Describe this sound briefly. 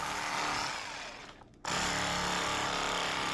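KastKing Speed Demon electric fillet knife running, its twin reciprocating blades sawing along a catfish's rib cage, which is hard going.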